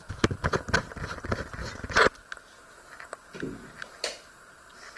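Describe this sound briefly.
Close handling noise.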